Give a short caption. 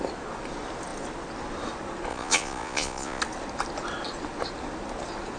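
Close-miked chewing and biting of bún đậu mắm tôm, with frequent sharp crunching clicks from fried tofu and other fried bites.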